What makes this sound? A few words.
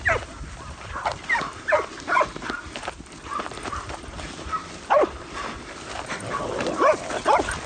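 dog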